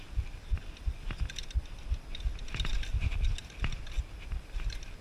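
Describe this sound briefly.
Mountain bike jolting over rock slabs and rough trail: a run of dull low thumps from the tyres and frame, with sharp clicks and rattles from the bike's parts.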